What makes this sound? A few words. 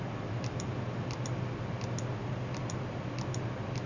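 ticking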